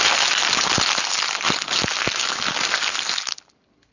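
Dense crackling hiss with scattered sharp clicks, lasting about three and a half seconds and cutting off suddenly.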